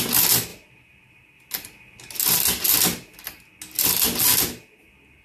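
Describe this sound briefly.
1953 Olivetti Summa 15 manual adding machine running without its casing, worked by hand.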